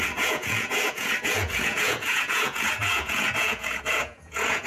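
Hand saw cutting through a wooden board in quick, even back-and-forth strokes, about three a second, with a brief break a little after four seconds before a few more strokes.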